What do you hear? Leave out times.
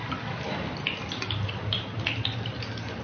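Egg-coated potato tikkis shallow-frying in oil on low-medium heat: a steady sizzle scattered with small crackling pops.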